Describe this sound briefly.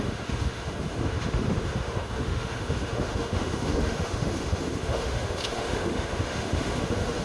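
Heavy diesel engine running steadily.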